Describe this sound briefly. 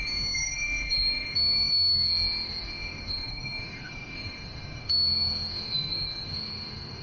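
An ensemble of five Japanese wind chimes (Myochin fire-chopstick chimes, Nambu cast-iron, Nousaku and sanukite stone chimes) ringing in the breeze, with clear, long-ringing high tones struck at irregular intervals.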